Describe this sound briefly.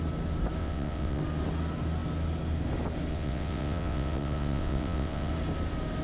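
Chao Phraya Express Boat's engine running steadily under way, heard on board: a constant low drone with a faint steady high whine above it.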